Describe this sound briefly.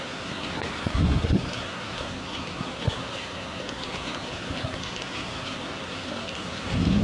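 Torrential monsoon rain falling hard on pavement.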